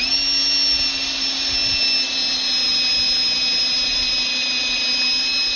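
DeWalt cordless drill running steadily, driving a 30 mm carbide-tipped I-Grip stud into a rubber skid-steer track lug. Its motor whine starts at once and holds steady, easing slightly lower in pitch.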